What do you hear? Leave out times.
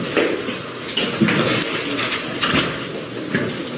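Courtroom bustle: rustling, shuffling and scattered knocks and clicks of people moving about and standing up.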